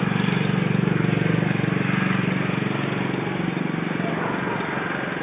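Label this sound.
motor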